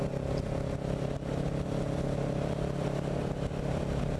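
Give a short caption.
Kawasaki Ninja 650R's parallel-twin engine running at a steady cruising speed, heard from on the bike with wind rush over the microphone.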